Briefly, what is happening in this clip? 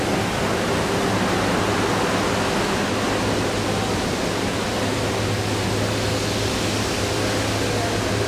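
Steady machinery drone of an underground MRT station entrance: a constant low hum under an even rush of air, with faint steady higher tones.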